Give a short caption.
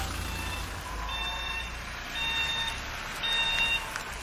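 A low engine rumble.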